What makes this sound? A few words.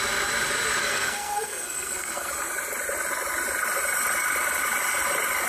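jet drive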